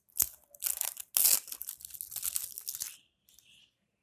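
Plastic packaging of a blusher compact being torn open and crinkled: one sharp snap, then about two seconds of crackling and tearing, loudest about one and a half seconds in.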